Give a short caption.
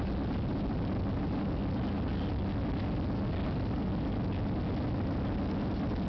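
Buell motorcycle engine running steadily and very loud at low street speed, heard up close from the bike being ridden.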